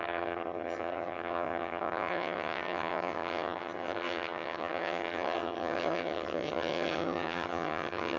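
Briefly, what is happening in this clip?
Sopwith Triplane's Clerget 9B nine-cylinder rotary engine and propeller running steadily in flight as the biplane passes in a display.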